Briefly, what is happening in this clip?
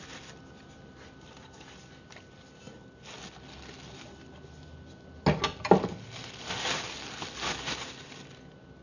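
Gloved hands handling damp, torn cardboard pieces in a bowl: faint rustling with small knocks.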